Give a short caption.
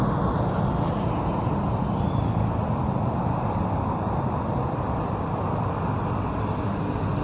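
Steady road traffic on a busy city street: the engines and tyres of passing vehicles make a continuous hum.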